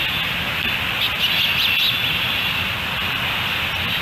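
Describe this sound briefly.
Osprey calling in short runs of rapid, high chirps.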